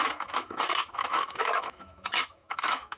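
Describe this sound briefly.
Toy plastic vending machine being played with.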